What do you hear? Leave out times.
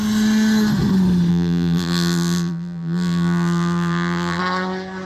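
Rally car engine running hard at high revs.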